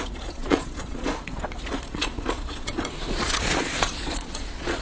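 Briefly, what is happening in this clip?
Close-miked mouth sounds of someone eating wide flat noodles: wet chewing with crunchy bites and slurps.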